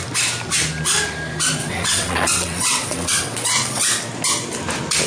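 A person chewing grilled snail meat with wet lip-smacking, a quick even rhythm of about three smacks a second.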